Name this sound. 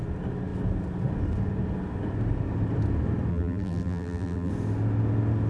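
pickup truck engine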